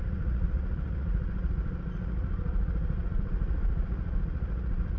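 Go-kart engine idling steadily while the kart stands still, with a thin steady whine above the low running sound.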